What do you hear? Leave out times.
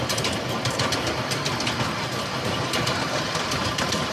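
Miniature railway train running along its track: a steady rumble of the wheels on the rails.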